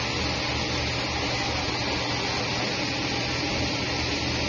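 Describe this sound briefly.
Large sawmill band saw running steadily, its vertical band blade cutting lengthwise through a teak log.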